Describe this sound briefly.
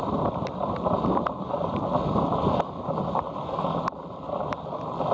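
Wind rushing over the microphone while a cyclocross bike rattles over rough ground, with frequent knocks and clicks.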